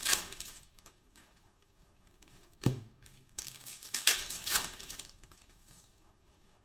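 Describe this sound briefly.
Glossy basketball trading cards being slid and flipped through by hand.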